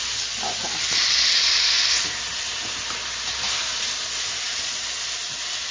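Sautéing vegetables sizzling in a frying pan, a steady hiss with a louder hissing surge about half a second in that lasts about a second.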